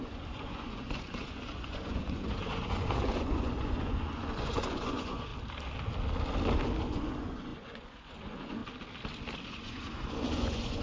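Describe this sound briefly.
Mountain bike riding fast down a wet, muddy dirt trail: tyres rolling through mud and slush and the bike rattling over bumps, with wind rushing over the microphone.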